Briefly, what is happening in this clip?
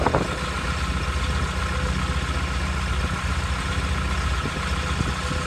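A heavy engine running at a steady idle.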